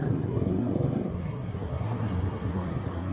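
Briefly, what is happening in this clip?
Motorcycle engines running in dense, slow-moving traffic, heard from a moving motorcycle among many others.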